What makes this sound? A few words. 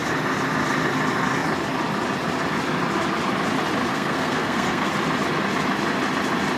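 machine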